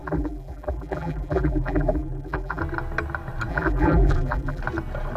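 Close handling noise from a rifle-mounted scope camera: leaves and twigs rustle and crackle against the rifle and the player's gear as he moves through dense brush, in irregular small clicks. One louder knock comes about three and a half seconds in.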